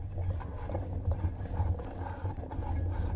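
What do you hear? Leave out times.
Mountain bike being ridden, with steady wind rumble on the microphone over tyre noise and faint rattles from the bike.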